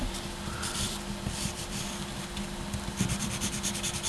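Pencil scratching on paper in short back-and-forth shading strokes, which come quick and even near the end. A low steady hum runs underneath.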